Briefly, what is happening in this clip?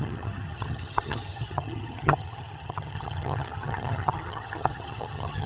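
Underwater sound of a scuba diver breathing through his regulator.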